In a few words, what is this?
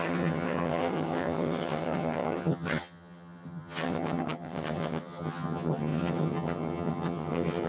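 skateboard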